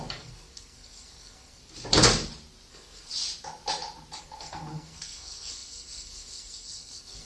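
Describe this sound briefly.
Rustling as a disposable cap is pulled off.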